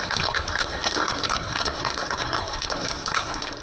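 A rapid, irregular series of sharp clicks, several a second, fading out near the end.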